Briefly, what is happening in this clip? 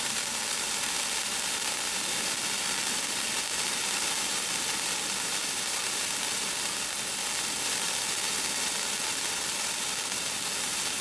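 Shiny Star SH3202 Straw Sparks handheld spark-stick fountain burning with a steady hiss of spraying sparks.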